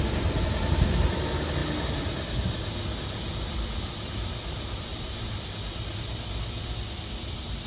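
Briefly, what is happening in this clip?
City bus pulling away, its engine rumble fading steadily as it drives off into the distance.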